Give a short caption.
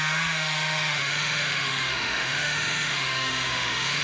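Top-handle chainsaw cutting Siberian elm up in the tree.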